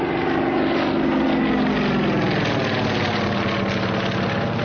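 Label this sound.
aircraft engine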